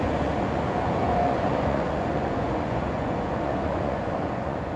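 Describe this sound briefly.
Diesel-hauled test train rumbling along the track, growing gradually fainter as it runs away.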